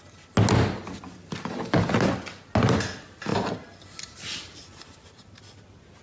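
Knocks and clunks of plastic parts being handled and set down on a workbench: a sharp, loud knock about half a second in, then three more over the next three seconds.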